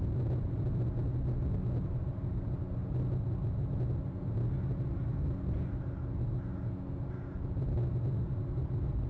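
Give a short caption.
Steady low droning hum with a rumble under it, made of several even, level tones like a motor or electrical hum, running without a break.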